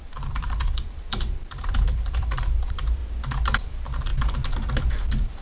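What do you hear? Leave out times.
Typing on a computer keyboard: a quick, irregular run of keystroke clicks, over a steady low hum.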